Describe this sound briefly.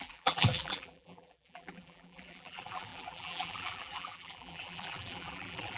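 A claw hammer strikes and chips big slabs of ice floating in a water-filled chest freezer, giving sharp, irregular knocks and cracks, several in quick clusters. Between the strikes, water sloshes and splashes as the slabs are moved.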